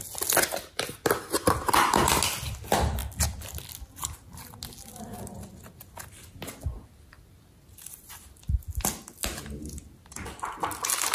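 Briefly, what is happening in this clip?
Crinkling and crackling of clear plastic packaging and piping bags as clay is squeezed out and handled, coming in three bursts with near-silent pauses between them.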